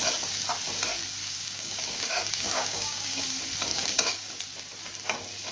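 Chopped onions frying in oil in a kadai, sizzling steadily as they turn light brown, while a spatula stirs them, scraping and clicking against the pan now and then.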